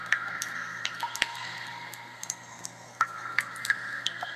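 Water drops falling irregularly, a couple of plinks a second, each ringing briefly with a high pitched tone, over a faint steady low hum.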